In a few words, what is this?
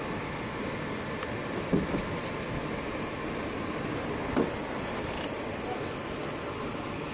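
car door latch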